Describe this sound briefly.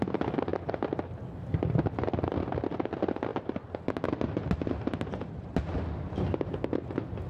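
Aerial fireworks going off in a continuous barrage.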